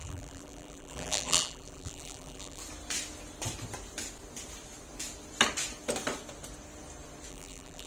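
Scattered knocks and clinks of kitchen items being handled and set down on a counter, loudest about one and a half seconds in and again about five and a half seconds in, over a steady low background hiss.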